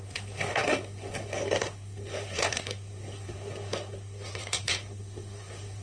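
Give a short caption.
Small plastic LEGO pieces being handled.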